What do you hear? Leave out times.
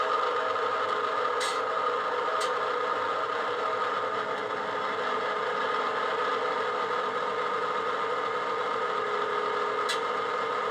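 Diesel engine sound of a Class 70 locomotive, played by a model railway DCC sound decoder through a small speaker in a stationary Bachmann model.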